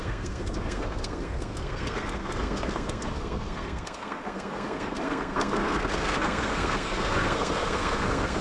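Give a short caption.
Running noise of an electric mountain bike being ridden on a rough trail: wind buffeting the camera microphone over a steady rumble, with scattered knocks and rattles from the bike.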